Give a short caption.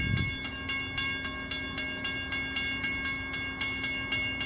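Diesel-electric freight locomotives running out of sight, a steady engine drone with a regular pulse.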